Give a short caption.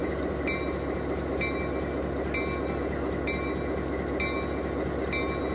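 Diesel switcher locomotive engine running steadily under load as it moves slowly.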